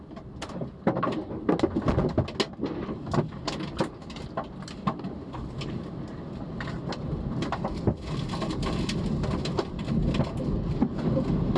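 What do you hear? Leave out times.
Tornado winds and torrential rain battering a car, heard from inside the cabin.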